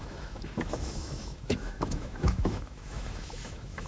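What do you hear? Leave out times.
Oars knocking in a heavy wooden rowing boat as it is rowed: irregular sharp knocks with each stroke.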